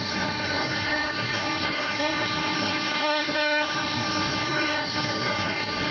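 An OMNI 1325 CNC router's spindle runs steadily with a constant whine as its bit carves a 3D relief into wood. It cuts off abruptly near the end.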